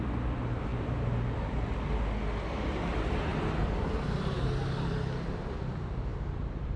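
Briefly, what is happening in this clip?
Street traffic: cars driving past over a steady low rumble of engines.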